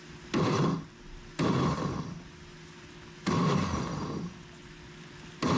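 Countertop Oster blender pulsed four times. Each pulse is a short burst of the motor spinning up and cutting off, chopping tomato salsa so the chiles are only coarsely broken rather than finely ground.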